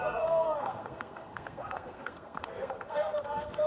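Soccer players shouting and calling to each other across the pitch, several voices overlapping, loudest in the first second and again near the end. Scattered short knocks run underneath.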